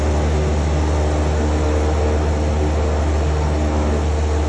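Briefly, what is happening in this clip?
Cessna 172's piston engine and propeller heard from inside the cabin, running at a steady approach power.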